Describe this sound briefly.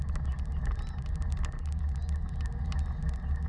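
Wind buffeting the microphone of a camera mounted on a moving Taga cargo bike: a steady heavy rumble, with frequent small clicks and rattles as the bike rolls along.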